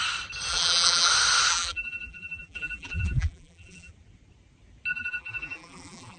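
Smartphone alarm going off as rapid, evenly repeated high beeps in two short stretches, the first about one and a half seconds in, with a short low thump between them. A steady hiss comes before the beeps.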